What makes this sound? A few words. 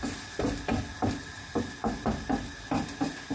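kitchen utensils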